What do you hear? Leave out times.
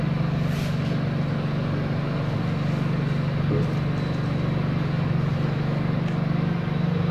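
Steady low hum inside an elevator car as it rides upward several floors.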